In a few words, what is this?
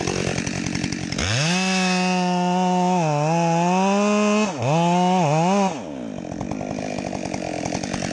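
chainsaw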